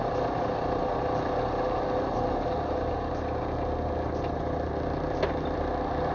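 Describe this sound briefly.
Central Machinery 4 in. x 36 in. belt / 6 in. disc sander running steadily, its motor and belt giving a constant hum, with a few brief scraping sounds along the way.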